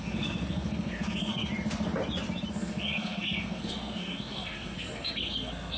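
Several caged songbirds singing at once in quick, overlapping bright phrases, over a steady low hum.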